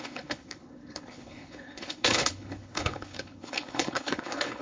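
Irregular light clicks and crackles, loudest about two seconds in: a packet of chopped walnuts being handled and opened.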